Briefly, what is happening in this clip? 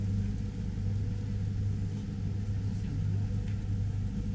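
Steady low rumble of an idling engine, with a few faint clicks.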